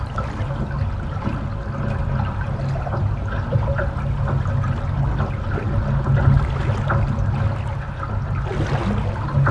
Utena, Lithuania, study of small bridge
after the flood. little metallic bridge over small river. 4 channels recording capturing happy waters and vibrations of the bridge itself